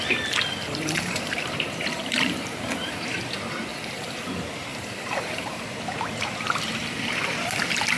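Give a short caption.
Water trickling and splashing as a trotline is pulled hand over hand out of the canal into a wooden boat, with a few sharp knocks.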